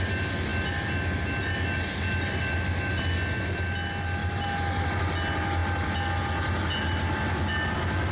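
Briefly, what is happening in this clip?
Diesel-electric freight locomotives, an EMD SD70MACe leading, pulling a grain train out of a siding. Their engines drone steadily under a few thin, steady high tones, and the sound slowly grows louder.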